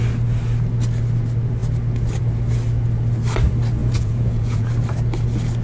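Hands handling and flipping through a stack of baseball trading cards: soft slides and light taps of card on card, with one sharper tap about three seconds in, over a low steady hum.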